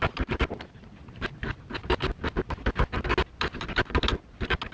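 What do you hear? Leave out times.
Flat hand file rasping across the spine of a steel knife blade clamped in a vise, cutting jimping notches. The file starts with slow, even strokes.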